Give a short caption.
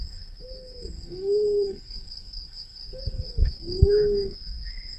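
Black-naped fruit dove cooing.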